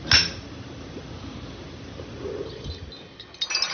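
A single sharp metallic clink with a short ringing tail, a third of a second in: a metal lighter snapping shut after lighting up. Near the end, high glassy tinkling sounds start up.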